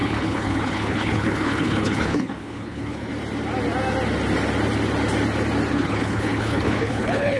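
A heavy engine running steadily with a low drone, and people's voices calling over it. The sound breaks off abruptly about two seconds in, then the same drone carries on.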